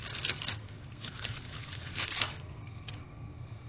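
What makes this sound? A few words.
plastic bag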